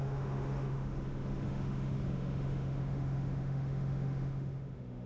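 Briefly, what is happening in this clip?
Single-engine high-wing light aircraft's engine and propeller droning steadily, heard from inside the cabin.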